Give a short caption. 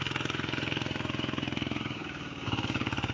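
Single-cylinder diesel engine of a Kubota two-wheel hand tractor running steadily under load as it plows a flooded rice paddy.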